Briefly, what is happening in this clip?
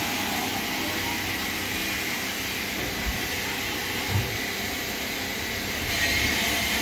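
Steady drone of machinery with a strong hiss.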